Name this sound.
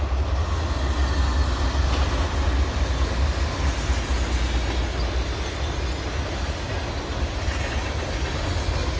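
freight train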